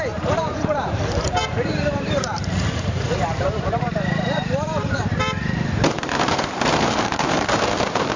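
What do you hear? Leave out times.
A string of firecrackers going off.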